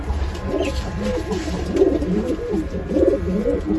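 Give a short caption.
Many domestic pigeons cooing at once, their low overlapping coos running on without a break, with a few short high chirps scattered through.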